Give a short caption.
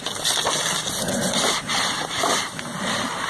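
Glossy catalogue pages being handled and turned.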